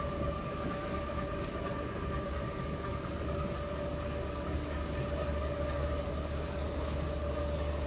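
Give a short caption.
Steady machine hum: a low drone under a held, mid-pitched whine, even and unbroken throughout.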